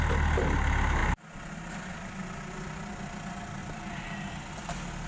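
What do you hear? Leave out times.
Diesel engine of an ACE 12XW pick-and-carry crane running, its speed raised in steps to a higher, steady level while it works the boom to handle timber logs.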